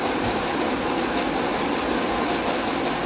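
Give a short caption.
Steady background noise: a constant even hum and whoosh with no distinct events, the kind a running fan or air conditioner makes in a small room.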